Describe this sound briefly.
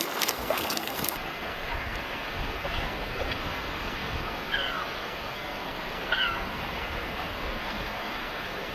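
Sea water lapping and splashing around a sea kayak, with sharp splashes now and then from paddle strokes. Faint short calls of seabirds come through above the water now and then.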